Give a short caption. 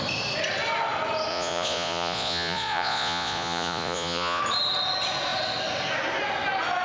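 Basketball being dribbled on a hardwood gym floor during a game, over a continuous hubbub of indistinct voices from players and spectators.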